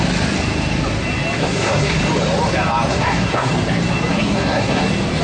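Indistinct voices talking in the background over a steady low hum of street traffic.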